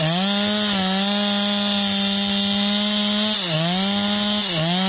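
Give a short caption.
Stihl two-stroke chainsaw cutting through a teak trunk at the base.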